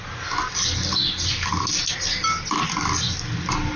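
Boiled cauliflower being mashed and squeezed by hand in a ceramic bowl: irregular soft, wet squishing strokes.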